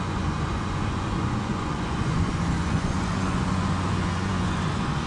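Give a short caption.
Off-road 4x4's engine heard from inside the cab under load on loose sand, its pitch rising and falling several times as the driver works the throttle, over a steady rumble of drivetrain and tyres.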